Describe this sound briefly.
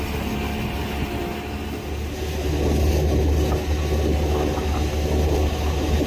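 Boat under way: its engine running steadily with wind and water rushing past.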